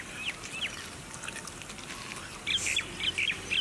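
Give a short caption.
A bird calling.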